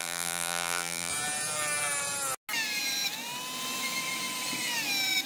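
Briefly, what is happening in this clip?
Ingco 130-watt mini grinder (rotary tool) running at high speed with a steady whine, its pitch sagging and recovering several times as the bit bites into PVC pipe.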